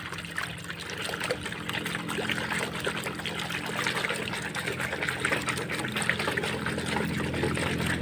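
Muddy water sloshing and splashing in a plastic tub as a hand scrubs a toy bulldozer under the surface, a busy run of small splashes that grows louder toward the end, over a steady low hum.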